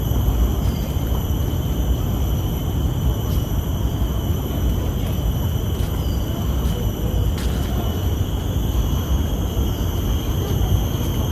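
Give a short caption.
Steady chorus of insects in tropical garden vegetation, several high-pitched tones held without a break, over a constant low rumble.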